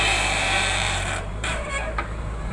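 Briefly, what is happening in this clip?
JCB 3DX backhoe loader's diesel engine running steadily as it works its backhoe bucket in soil.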